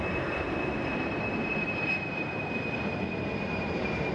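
Boeing 747-400 freighter's four jet engines at takeoff power during climb-out: a steady roar with a high whine that falls slowly in pitch as the jet passes.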